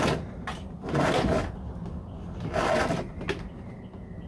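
Wiring for a power door lock kit being pushed and pulled behind a 1969 Corvette's dashboard: a few short scrapes and rustles, with a sharp click about three and a half seconds in.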